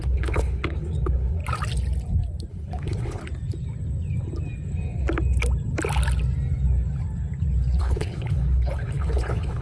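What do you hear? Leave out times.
A hand sloshing and splashing in shallow muddy water among grass, feeling in the mud for field snails, with irregular small splashes.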